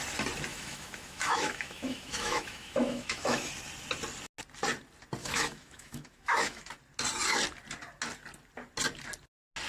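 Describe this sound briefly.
Metal spoon scraping and clinking against an aluminium pot as chicken and potato masala is stirred and fried.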